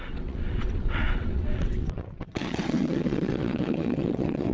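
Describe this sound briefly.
Blank-firing small arms in a mock battle.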